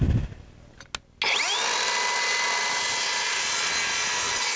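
Cordless Kobalt sliding miter saw switched on with a click, its motor and blade spinning up with a quick rising whine about one and a half seconds in, then running steadily at speed while it makes the return cut on a short piece of quarter round made from flooring.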